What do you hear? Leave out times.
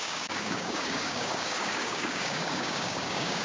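Sea water rushing and splashing along the hull of a sailing yacht under way, mixed with wind on the microphone.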